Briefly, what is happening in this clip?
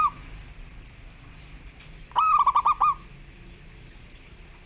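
Zebra dove (local perkutut) calling with short rippling coos.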